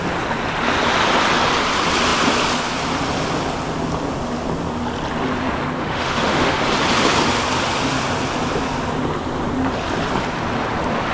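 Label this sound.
waves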